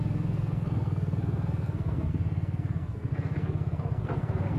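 Hero Glamour motorcycle's single-cylinder engine running steadily as it is ridden from tarmac onto a rough, rocky dirt road. The engine sound dips briefly a little past halfway, then picks up again.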